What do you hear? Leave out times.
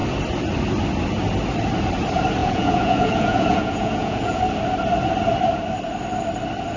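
MTR East Rail Line R-train electric multiple unit pulling into the platform and braking to a stop, a steady rumble with a high whine.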